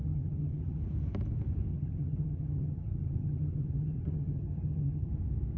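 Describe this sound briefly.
Jet airliner's engines at takeoff thrust heard from inside the cabin during the takeoff roll and liftoff: a loud, steady low rumble, with a few faint clicks.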